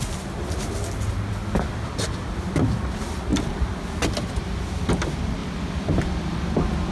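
Footsteps on wooden stairs and deck boards: separate knocks about every half second to a second as someone climbs the steps and walks across the deck, over a low steady rumble.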